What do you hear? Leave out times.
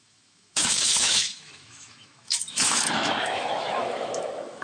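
Ata Arms SP1 Slug over-under shotgun firing slugs.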